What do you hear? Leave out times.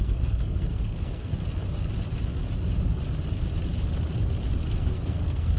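Steady engine and road drone inside a first-generation Ford Figo petrol hatchback driving through heavy rain, with rain noise on the windscreen and body.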